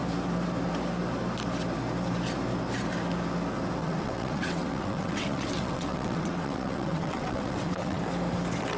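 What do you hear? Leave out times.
Handling noise from the DJI Osmo Mobile 3 gimbal and its hard-shell carrying case.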